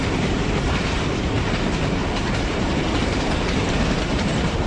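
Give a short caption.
Passenger train running along the track: the steady noise of its coach wheels rolling on the rails.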